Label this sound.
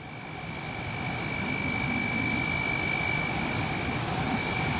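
cricket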